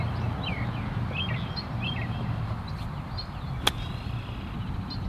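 Golf wedge striking the ball once about three and a half seconds in: a single sharp click. Birds chirp throughout over a steady low background hum.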